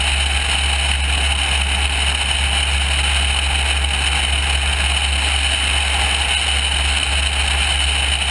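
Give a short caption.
Single-engine light airplane in steady cruise: a continuous low engine drone mixed with loud wind noise rushing over a camera mounted outside the aircraft.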